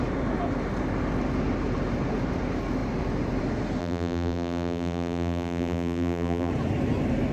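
Busy city-square street ambience: a steady wash of pedestrians' chatter mixed with passing traffic.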